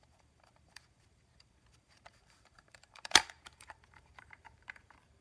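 Plastic battery-compartment cover of a Seiko ST1000 chromatic tuner being pried open by hand: light scattered clicks and scrapes, one sharp snap as the cover comes free about halfway through, then a run of small plastic clicks.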